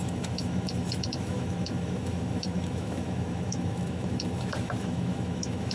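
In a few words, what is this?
clothes rummaging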